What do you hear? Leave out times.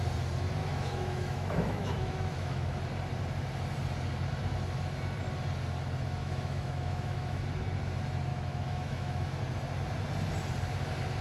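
Liebherr 964 hydraulic excavator working, its diesel engine running under load with a steady hydraulic whine as it digs and swings.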